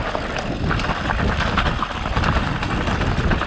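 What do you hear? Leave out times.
Mountain bike riding fast over a rough dirt trail: wind buffeting the camera microphone, with the rattle and clatter of the bike and tyres over rocks and bumps.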